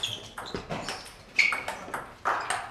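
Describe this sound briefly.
Table tennis rallies: the ball clicking back and forth off bats and table in quick runs of sharp pings, with stretches between points.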